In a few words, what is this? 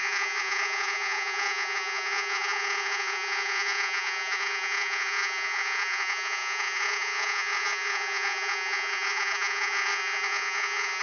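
router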